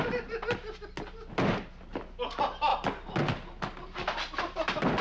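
A man's voice laughing, mixed with repeated thunks and knocks and a heavy wooden door banging.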